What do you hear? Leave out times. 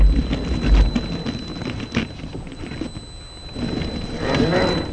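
Electric motor and gear drivetrain of a 1/8-scale RC rock crawler whining as it crawls over rocks, rising and falling with the throttle in several spurts, with bursts of low rumble.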